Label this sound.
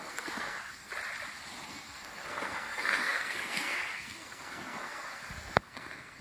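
sea waves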